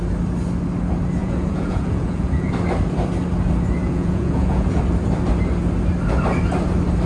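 Inside a JNR 113-series electric train running at steady speed: a steady hum from the traction motors under a low rumble of the wheels on the rails, with a few clicks as the wheels pass over rail joints.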